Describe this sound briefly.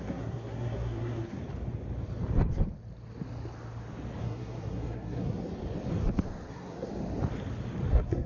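Small waves breaking and washing over a rocky, pebbly shoreline, with wind buffeting the microphone.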